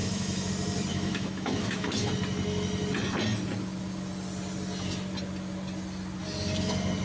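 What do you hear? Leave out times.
JCB JZ 235 LC crawler excavator's diesel engine running steadily as the machine works its boom and bucket.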